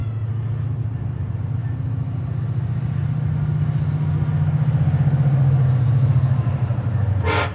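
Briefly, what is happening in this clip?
A passenger train rumbles closer.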